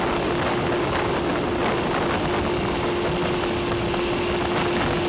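Speedboat outboard motor running at steady high revs, its pitch held constant, while the boat planes at speed. Heavy wind rush on the microphone and hull spray run throughout.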